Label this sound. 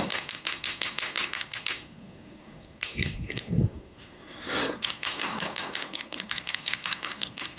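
clicking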